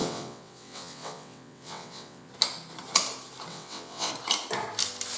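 Scattered light clicks and taps of hands handling the cardboard box that holds a replacement laptop battery.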